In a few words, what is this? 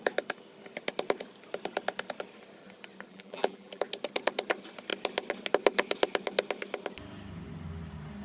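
woodworking tool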